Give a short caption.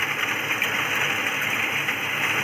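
Small electric rice huller running steadily while husking black rice (chak-hao), with the grain pouring from its outlet chute.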